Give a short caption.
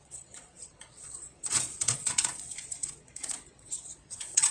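Chopsticks tapping and scraping against a plate in irregular small clicks, as food is picked up bite by bite.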